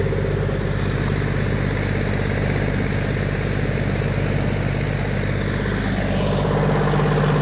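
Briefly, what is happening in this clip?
Cummins N14 inline-six diesel engine running steadily while driving a pair of Gorman-Rupp 10-inch dewatering pumps.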